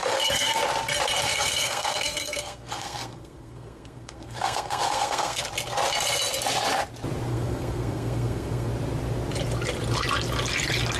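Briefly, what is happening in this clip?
Ice cubes clinking and clattering into a tall glass in two bursts.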